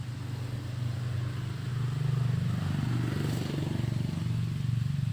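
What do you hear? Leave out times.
A motorcycle engine passing by.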